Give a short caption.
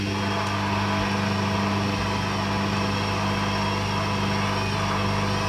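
Hoover Dynamic washing machine drum motor starting up for the spin.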